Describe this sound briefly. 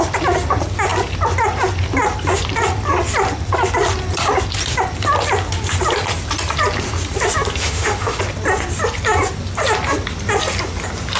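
A litter of newborn Rhodesian Ridgeback puppies nursing, making a constant chorus of short, high squeaks and whines that overlap one another.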